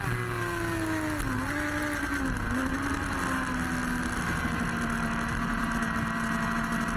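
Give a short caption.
Motorcycle engine heard from on board at track speed, over a steady rush of wind.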